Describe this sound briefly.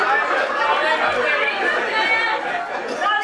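Speech: several voices talking over one another.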